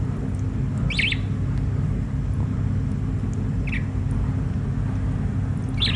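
Young budgerigar giving three short, sharp chirps, spaced two to three seconds apart.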